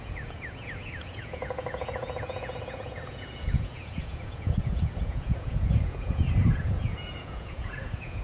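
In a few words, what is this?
turkey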